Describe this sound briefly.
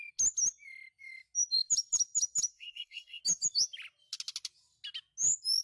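Male hill blue flycatcher (tledekan gunung) singing loudly and at length: a fast, varied string of short whistled notes and trills with rapid ticking runs, broken only by brief pauses.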